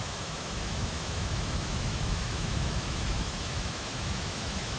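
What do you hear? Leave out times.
Mountain torrent rushing over rocks.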